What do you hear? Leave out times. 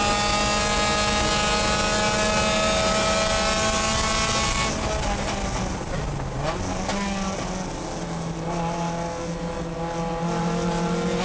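Mazda Miata race car's four-cylinder engine at full throttle, heard from inside the stripped cabin.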